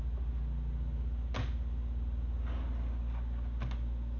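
A steady low hum runs throughout, with one sharp click about a second in and a few lighter taps later, as small parts and tools are handled on a workbench.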